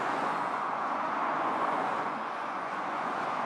Thorley Lane over Ringway Road
Lots of cars passing under
Ringway, Greater Manchester, UK, 30 September 2010, 18:07